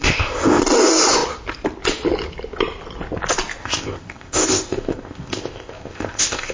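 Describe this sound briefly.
Close-miked mouth and eating sounds: two loud slurps of soft white jelly off a spoon in the first part.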